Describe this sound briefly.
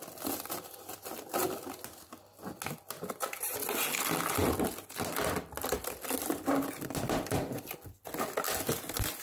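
Clear plastic wrap crinkling and crackling as it is wound tightly around a bare heel, in irregular handfuls.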